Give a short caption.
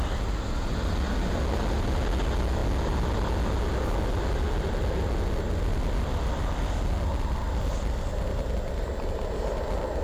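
Twin jet engines of a Boeing 757-200 at takeoff power during its takeoff roll.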